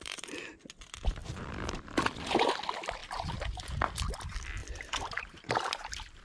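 Water splashing and sloshing at the bank, with many irregular sharp splashes.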